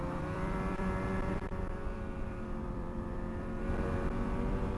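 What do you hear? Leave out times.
Snowmobile engine running under way, heard from on board. Its pitch rises and falls again and again as the throttle is worked, over a constant low rumble.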